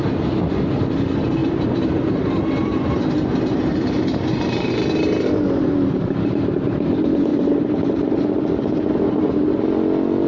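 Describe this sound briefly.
Motorcycle engine running while riding through town traffic, with steady wind and road noise.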